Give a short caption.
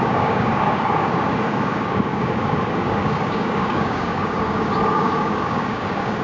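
Inland barge's engine running steadily: a continuous drone with faint humming tones that waver slightly in pitch.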